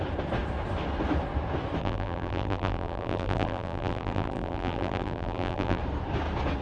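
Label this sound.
train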